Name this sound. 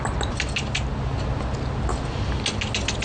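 clicking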